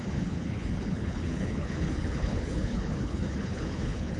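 Vintage railway passenger carriages rolling past at close range: a steady, heavy rumble of wheels on the rails.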